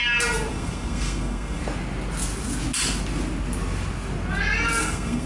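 Cat meowing twice, two arched, drawn-out calls, one at the start and one about five seconds in. A single sharp click sounds about three seconds in.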